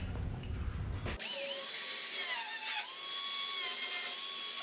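Angle grinder with a thin cutting disc starting up about one and a half seconds in and cutting through rusty automotive sheet metal, a loud whine whose pitch dips and recovers as the disc bites into the steel.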